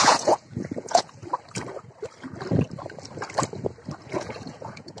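Water sloshing and splashing in a plastic bucket as a hand stirs through and pulls out green moss bait, in irregular splashes.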